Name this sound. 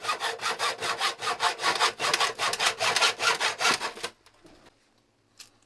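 hacksaw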